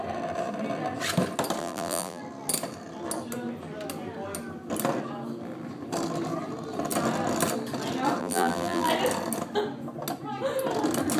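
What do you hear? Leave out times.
Two metal-wheel Beyblade tops, Flame Byxis and Basalt Horogium, spinning in a plastic stadium, their metal wheels knocking and scraping together in a run of sharp, irregular clicks over a steady whir.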